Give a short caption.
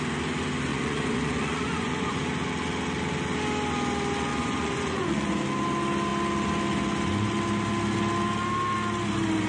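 Engine of a truck-mounted recovery crane running steadily under load as it hoists an overturned tanker truck.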